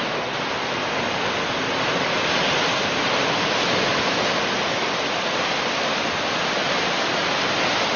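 Ocean surf breaking over rocks on a rocky shore and washing back through them in foam: a steady rushing wash that swells a little about two and a half seconds in.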